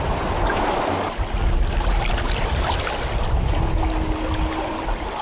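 Sea water washing and splashing along the hull of a Linjett 40 sailing yacht under way in choppy swell, with wind rumbling on the microphone. A faint steady tone sounds twice, each about a second long.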